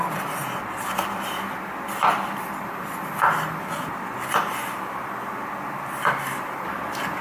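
Chef's knife cutting cherry tomatoes on a wooden cutting board: a few soft taps, then four sharp knocks of the blade striking the board a second or so apart.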